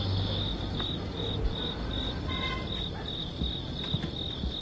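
Crickets chirping in a steady, even pulse, about two chirps a second. A few soft low knocks as wooden chairs are sat in.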